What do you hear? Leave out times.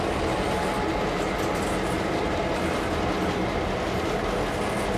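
A Norfolk Southern freight train passing.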